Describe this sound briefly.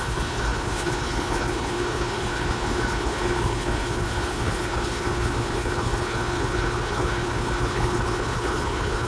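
Air-conditioning unit running: a steady mechanical hum with a few held tones.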